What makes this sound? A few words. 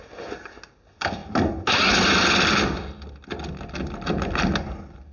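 impact wrench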